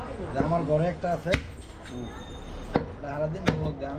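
Large butcher's knife chopping goat meat and bone on a wooden chopping block: several sharp chops, the loudest about one and a half seconds in.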